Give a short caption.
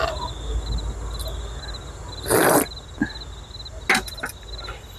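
Night insects chirping in a steady, high, pulsing trill. Over it come scattered short clicks and knocks of a spoon against a metal camping pot.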